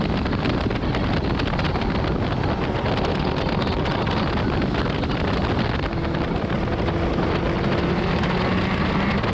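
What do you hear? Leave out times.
Caterham Super Seven JPE's 2-litre VX four-cylinder engine heard from the open cockpit at speed, under heavy wind buffeting on the microphone.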